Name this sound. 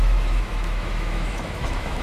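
truck air brake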